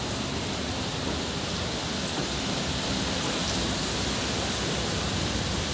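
Steady rain falling on wet paving and puddles: an even hiss that does not let up.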